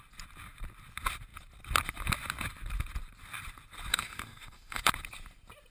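Irregular knocks, clicks and scraping, with rustling in between, as a puppy tugs and chews at a rubber ring toy pressed against a GoPro camera.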